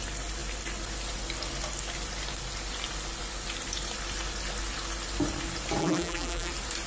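Oil sizzling softly with faint crackles as raw minced-meat köfte patties shallow-fry in a pan. A brief louder sound comes about five and a half seconds in.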